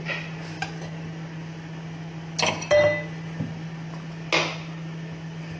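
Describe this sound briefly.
Kitchen utensils knocking and clinking against a metal baking pan and the counter: scattered sharp clinks.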